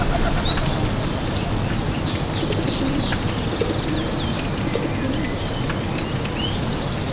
Soundscapes > Nature
Birds under the waterfall
Birds nests under a waterfall
birds, forest, stream, water, waterfall